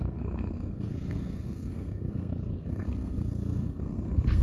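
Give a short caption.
Domestic cat purring steadily, close up, with a couple of soft knocks from handling.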